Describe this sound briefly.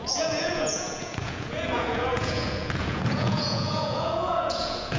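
Indoor basketball game: a basketball bouncing on the gym floor, with players' voices calling out on the court.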